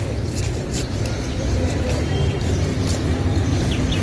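Knife blade scraping along a snakehead fish on a wooden chopping block, heard as short faint scrapes, over a steady low rumble and faint background voices.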